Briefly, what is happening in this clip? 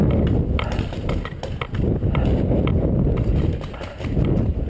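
Running footsteps on dry grass, an irregular series of thuds, under a heavy low rumble from the body-worn camera's microphone being jostled.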